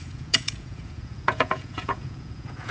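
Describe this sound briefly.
A knife blade chopping into an upright bamboo tube on a wooden stump, splitting it.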